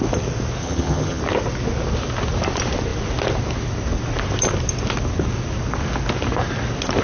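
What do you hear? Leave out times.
Metal buckles and fittings of a horse's buggy harness clinking and knocking in scattered clicks as the harness is handled and laid onto the horse's back. A thin, steady, high insect tone runs behind.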